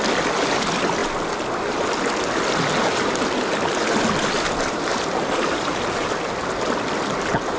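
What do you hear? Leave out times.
Fast, shallow river riffle rushing steadily close to the microphone.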